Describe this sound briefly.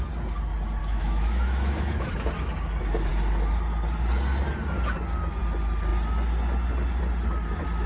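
Cat D8 bulldozer's diesel engine running steadily, heard from the operator's seat.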